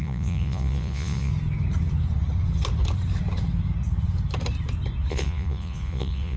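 Small plastic toy pieces handled and clicking against a plastic container: a few sharp clicks, the loudest about five seconds in. Under them runs a low rumble of wind on the microphone.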